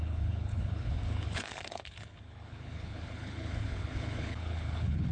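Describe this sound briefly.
A car rolls slowly over dry dirt and crushes objects under its tyres, with several bouts of sharp cracking and crunching over the low sound of the running car.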